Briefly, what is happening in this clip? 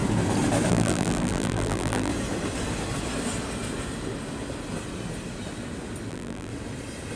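BNSF double-stack container train's well cars rolling past at close range: a steady rumble of steel wheels on rail.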